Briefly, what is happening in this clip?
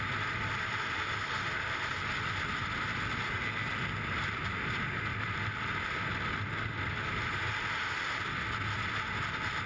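Loud, steady rush of freefall wind buffeting a helmet-mounted camera's microphone.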